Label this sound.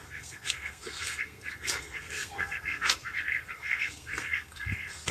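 duck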